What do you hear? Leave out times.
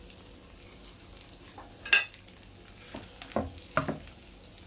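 Chopped onions sizzling in hot oil in a nonstick frying pan as they are stirred with a plastic spatula.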